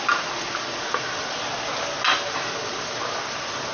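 Metal spatula and spoon clicking against the tawa three times, the third the loudest, while turning pieces in shallow oil, over a faint steady hiss of frying oil.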